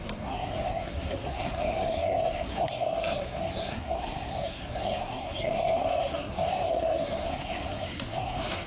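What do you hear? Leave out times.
A dove or pigeon cooing in a long series of short repeated calls.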